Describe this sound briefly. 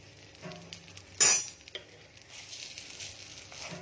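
Baati dough balls frying in a nonstick appe pan with a faint, steady sizzle, while a knife turning them clicks and scrapes against the pan.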